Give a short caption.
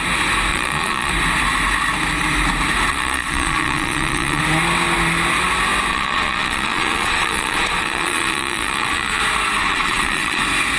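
Dirt late model race car's V8 engine heard from inside the cockpit at racing speed, its revs rising and falling repeatedly as it laps the oval, over a loud steady rushing noise.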